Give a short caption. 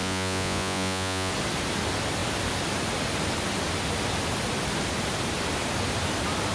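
Mountain waterfall pouring steadily: an even, unbroken rush of falling water.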